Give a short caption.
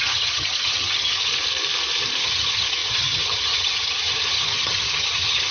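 Small fish frying in oil in a metal pot, sizzling steadily.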